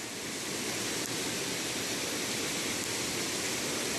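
Shallow rocky stream running close by, a steady even rush of water.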